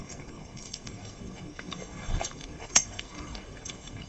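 People chewing mouthfuls of kimchi omelette, with scattered small clicks and taps of steel spoons on steel plates.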